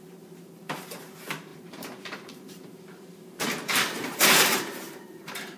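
A metal baking sheet clattering and scraping against the wire oven rack as it is slid into the oven, loudest about three and a half to four and a half seconds in, after a couple of small knocks.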